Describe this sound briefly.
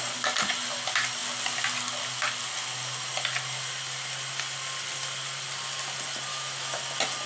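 Onions and green chili sizzling in hot oil in a non-stick frying pan, with scattered sharp clicks and scrapes from a spatula stirring.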